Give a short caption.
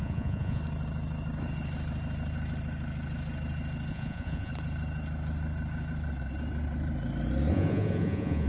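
Engines of off-road SUVs.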